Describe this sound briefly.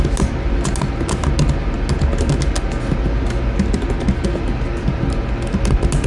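Typing on a computer keyboard.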